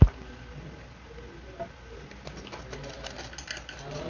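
One sharp knock as the hand-twisted garlic chopper is struck against the plastic bowl, followed by faint small clicks and scraping as the minced garlic is scraped out of it.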